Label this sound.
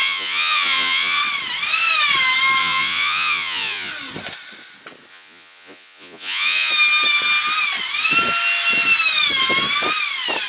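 power tool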